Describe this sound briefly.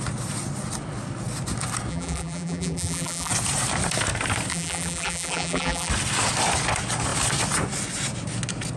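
Paper instruction sheet being handled and unfolded.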